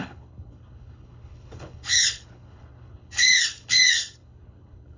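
A bird squawks three times, high-pitched: once about two seconds in, then twice in quick succession. A sharp click comes just before, near the start.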